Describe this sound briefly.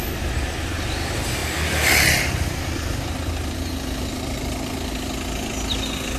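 Steady low rumble of a queue of cars idling and creeping forward in slow traffic.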